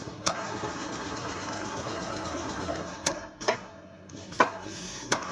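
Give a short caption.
Computer-controlled Richpeace automatic sewing machine stitching a quilted leather panel through padding.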